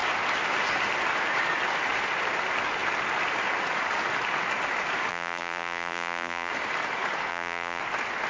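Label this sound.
audience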